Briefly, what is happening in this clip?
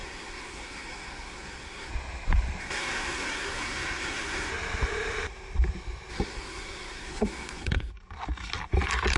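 Whitewater rapids rushing in a steady noise.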